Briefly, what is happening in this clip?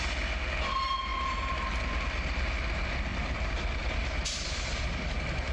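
Class 67 diesel locomotive, with its EMD V12 two-stroke engine running, hauling a dead steam locomotive and a coach slowly past.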